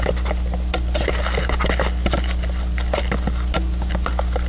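Scattered light clicks and taps from handling a taped mirror tube against a small object, over a steady electrical hum.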